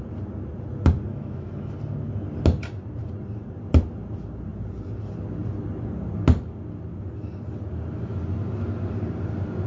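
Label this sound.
dough slapping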